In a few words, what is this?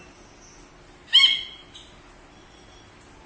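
bulbul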